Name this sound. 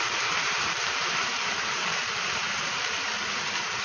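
sizzling vegetables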